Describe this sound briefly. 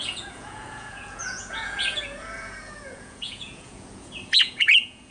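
Red-whiskered bulbul singing.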